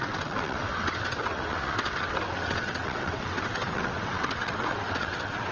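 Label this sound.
steam train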